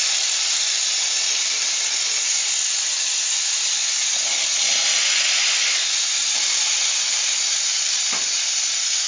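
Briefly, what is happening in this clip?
Steam wands of an Astoria Rapallo lever espresso machine being opened to blow off steam.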